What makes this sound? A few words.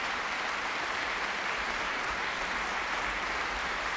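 applause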